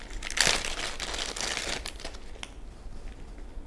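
Plastic bag crinkling with small clicks as a corded necklace is pulled out and handled. It is loudest in the first two seconds and fainter after that.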